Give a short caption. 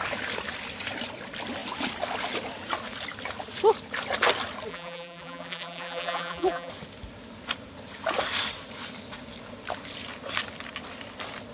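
Shallow river water splashing and sloshing as people wade and feel by hand in the muddy bed for freshwater shells, over the steady rush of the stream.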